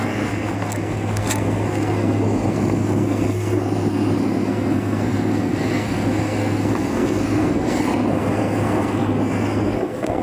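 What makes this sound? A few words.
snowboard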